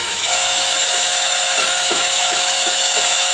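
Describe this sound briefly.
Electric drill running steadily with a mixing paddle stirring a tin of paint.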